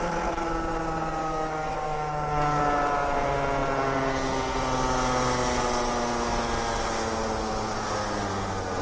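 Parilla two-stroke kart engine running at low revs, its pitch sinking gradually as the revs fall.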